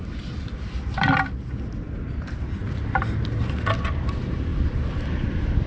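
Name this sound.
loom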